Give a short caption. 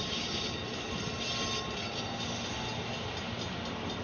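Amtrak Vermonter passenger train going by.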